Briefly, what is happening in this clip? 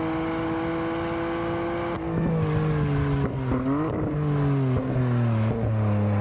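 BMW M3 F80's twin-turbo straight-six engine and exhaust driven hard: revs climb steadily.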